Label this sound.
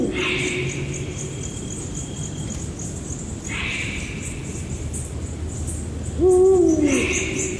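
eagle-owl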